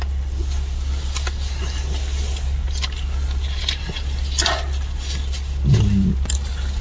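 Steady low rumble of a car's running engine heard inside the cabin, with scattered small clicks of chewing and food wrappers being handled. A short low murmur from one of the men about five and a half seconds in.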